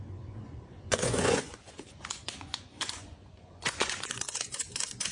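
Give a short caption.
Close-up packaging sounds from a makeup unboxing.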